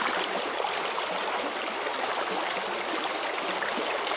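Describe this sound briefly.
Shallow woodland stream running over a stony bed: a steady rush of water, with a few faint splashes as water is poured from a bottle into a filter bag.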